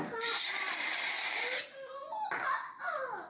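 Aerosol can of whipped cream spraying onto French toast: one loud hiss lasting about a second and a half. Voices and laughter before and after it.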